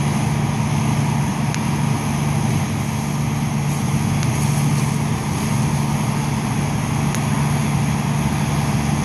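Steady low engine drone with no change in pitch, broken by two faint sharp clicks, one about two seconds in and one near the end.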